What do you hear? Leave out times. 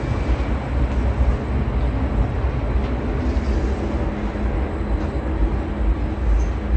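Steady low rumble inside an enclosed Ferris wheel gondola, with a few faint clicks.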